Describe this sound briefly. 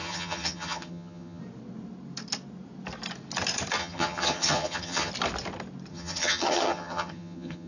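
Dillon 550 progressive reloading press being cycled by hand to load 9mm Luger: repeated short bursts of metallic clanking and clinking from the press linkage, shell plate and brass cases.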